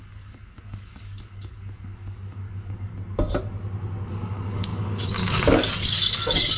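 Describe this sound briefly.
Gas stove burner running under a black iron wok heating a little oil: a steady low hum and rush.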